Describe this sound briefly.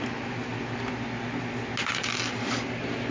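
Hard plastic Mega Bloks building pieces clicking and clattering against each other and the tabletop as they are handled.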